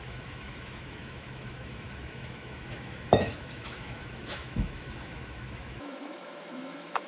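Stainless-steel mixing bowls clinking together while yeast water is poured into flour, with faint liquid and squishing sounds. The sharpest clink comes about three seconds in, and a spatula knocks lightly in the bowl near the end as the dough is stirred.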